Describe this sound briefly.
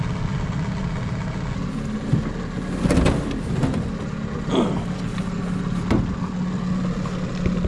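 Boat motor idling steadily, with several sharp knocks and clatters over it as a crawfish trap is handled aboard.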